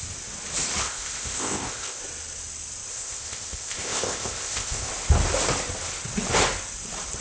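Karate strikes and a kick: the cotton gi swishing and snapping with each technique, bare feet thudding and sliding on a wooden floor. The loudest is a heavy foot thud about five seconds in.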